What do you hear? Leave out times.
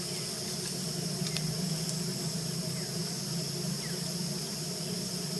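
Steady high-pitched drone of insects, with a low hum underneath and a few faint short chirps.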